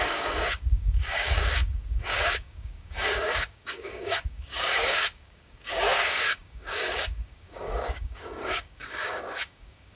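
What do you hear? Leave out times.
Oil paint being stroked across a large stretched canvas: a quick run of short scraping strokes.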